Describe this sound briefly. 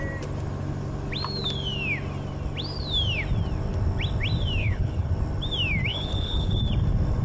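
A handler's stock-dog whistle giving commands to a working border collie: a series of sharp whistled notes, most swooping up high and falling away, one dipping and rising into a held note.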